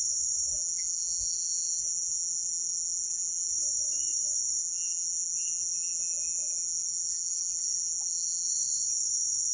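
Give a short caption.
Steady, high-pitched drone of tropical forest insects.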